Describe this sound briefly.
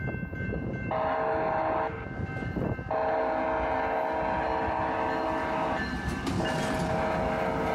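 A GE Dash 9 diesel locomotive sounds its air horn in a series of separate blasts.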